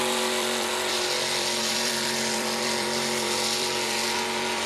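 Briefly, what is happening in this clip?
Mud bog truck's engine revving up hard at the launch and held at high revs as the truck churns through the mud pit.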